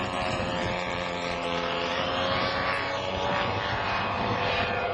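Radio-controlled scale Dornier Do 335 model flying a low pass and climbing away, its push-pull twin engines and propellers running with a steady drone at high throttle.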